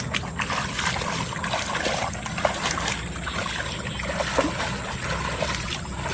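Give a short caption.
Footsteps wading through shallow water, with irregular splashing and sloshing, over a steady low rumble.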